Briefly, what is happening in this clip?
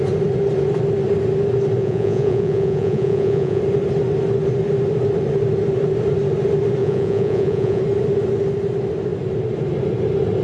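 Cabin noise of a Boeing 777-300ER heard beside its GE90-115B turbofan: a steady rush of engine and airflow with a strong hum.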